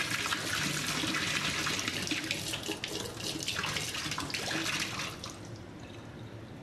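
Water poured from two upturned plastic bottles, streaming and splashing into a kitchen sink. The splashing stops about three-quarters of the way through as the bottles run empty.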